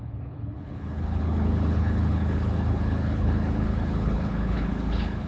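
A large engine passing close by: a steady low hum over a rushing noise. It swells up about half a second in and falls away near the end.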